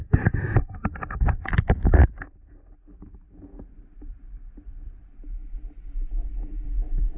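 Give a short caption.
Seawater sloshing and splashing around an action camera held at the surface, with crackles and knocks as water and hands hit the housing.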